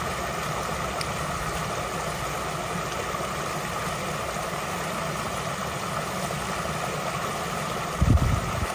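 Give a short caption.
Creek water rushing steadily at a culvert blocked by a beaver dam that is being unclogged.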